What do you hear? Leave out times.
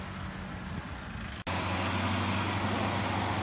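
Off-road 4x4 engine running steadily in a muddy field.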